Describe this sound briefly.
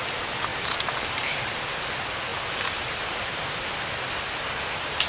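Forest insects droning steadily at a high pitch, with a few faint clicks over it.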